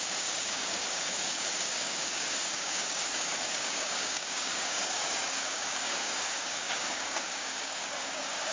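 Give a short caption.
Paddle steamer Uri's paddle wheels churning the lake water alongside the landing stage.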